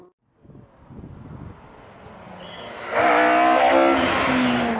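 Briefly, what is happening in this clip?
Rally cars driven hard past the spectators on a narrow lane, two separate passes.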